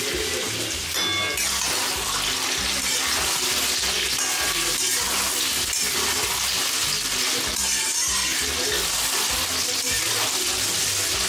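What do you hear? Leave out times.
Potatoes and onions sizzling in hot oil in a steel kadai, stirred with a long metal spatula that knocks and scrapes against the pan several times.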